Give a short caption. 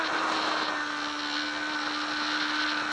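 Sport motorcycle engine heard from an onboard handlebar camera, with wind rushing over the bike.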